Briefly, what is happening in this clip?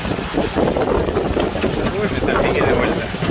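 Strong wind buffeting the microphone over the rush and slap of choppy water against a small trailer-sailer's hull under sail.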